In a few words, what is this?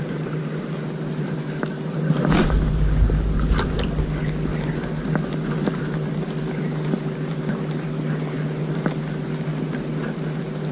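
ambience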